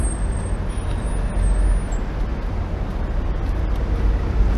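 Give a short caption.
A steady, low outdoor rumble with no distinct events.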